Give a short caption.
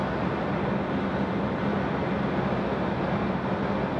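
Steady drone of heavy machinery: an even rushing noise under a low hum, with faint, steady higher whines over it.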